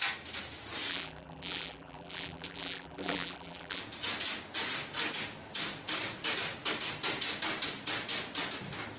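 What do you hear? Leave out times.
Steel wires clicking and rattling against a wire mesh as it is woven by hand.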